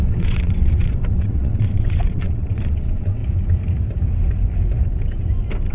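Car driving at low speed, heard from inside the cabin: a steady low rumble of engine and tyres on the road, with a few light clicks.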